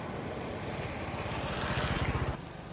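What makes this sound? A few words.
vehicle engine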